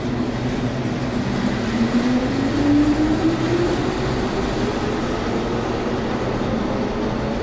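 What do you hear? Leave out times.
Keihan electric train pulling out of an underground station after its doors close.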